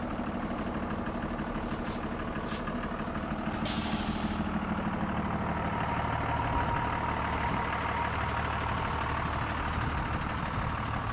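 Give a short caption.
2012 Freightliner M2 chip truck's diesel engine running and pulling at low speed, its note shifting up and down a few times. Several short, sharp hisses of air cut in over it during the first two-thirds.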